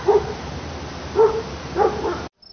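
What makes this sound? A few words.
cricket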